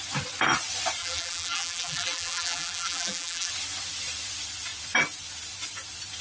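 Food sizzling in oil in a stainless steel frying pan on a gas burner while a spatula stirs it, with a steady high hiss. Two sharp knocks stand out, about half a second in and again near the end.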